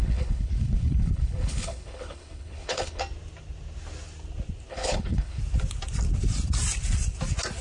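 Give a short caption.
Scattered light clicks, knocks and rubbing of hands working parts on an engine's carburetor and throttle cable as they are fitted, over a steady low rumble.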